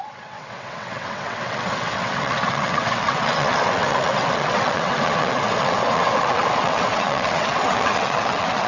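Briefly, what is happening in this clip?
Narrow-gauge steam locomotive whistles blowing long steady blasts.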